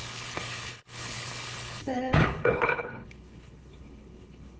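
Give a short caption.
Squid stir-fry sizzling in a nonstick pan as it is tossed.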